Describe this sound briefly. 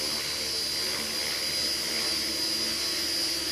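JR Forza 450 electric RC helicopter hovering low: a steady high whine from the motor and drivetrain over the even whir of the rotor blades.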